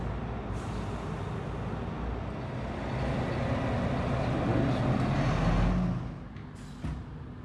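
Fire engine's diesel engine running as the truck drives up close, growing louder and then dropping away just after six seconds as it stops. A brief hiss of its air brakes follows about a second later.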